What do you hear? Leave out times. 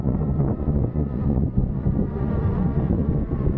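Wind rumbling on the microphone while riding an electric unicycle, over the steady whine of its hub motor, which drifts slightly in pitch with speed.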